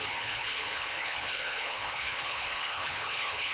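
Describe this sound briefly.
Handheld electric angle grinder fitted with a sanding disc, running steadily as it sands a wooden plank: an unbroken motor whine under the hiss of the disc rubbing the wood.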